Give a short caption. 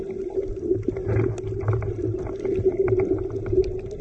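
Muffled underwater sound recorded by a camera held under the sea: a steady low wash of water against the camera housing, with scattered clicks and knocks.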